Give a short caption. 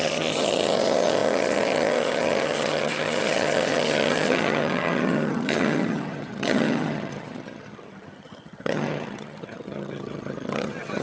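Honda TRX450R's single-cylinder four-stroke engine through a DASA Racing exhaust, revving hard with rising and falling pitch as the quad pulls away.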